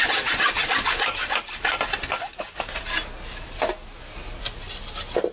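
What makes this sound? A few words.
hand saw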